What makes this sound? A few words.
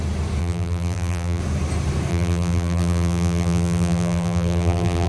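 engine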